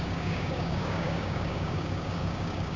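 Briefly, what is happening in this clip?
A motor vehicle's engine idling, a steady low hum.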